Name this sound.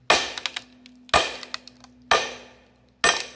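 sledgehammer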